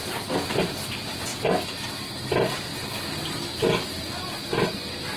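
Nursing sow grunting in a steady rhythm, a short low grunt about once a second, as her piglets suckle. This is the rhythmic nursing call a sow gives during a feed.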